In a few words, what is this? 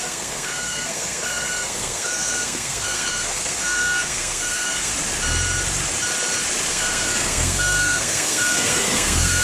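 reversing alarm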